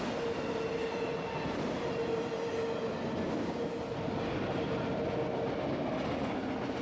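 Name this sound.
freight train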